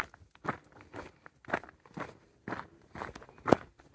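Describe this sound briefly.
Footsteps of a person walking at a steady, even pace on a concrete road, each step a short scuff.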